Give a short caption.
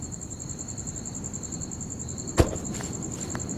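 Crickets chirping in a steady, rapid high trill over a low background rumble of night ambience.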